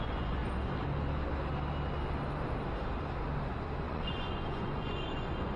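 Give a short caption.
Steady low rumble of outdoor background noise.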